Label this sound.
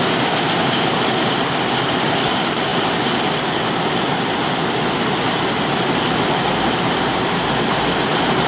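rain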